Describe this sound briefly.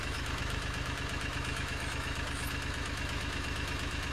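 International 275 tractor engine running steadily at a low, even speed as the tractor is driven off a trailer.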